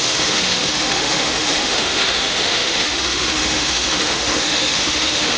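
Diesel engine driving a homemade circular saw, running steadily with a fast, even low chugging, while the blade rips a teak log with a loud, hissing whine.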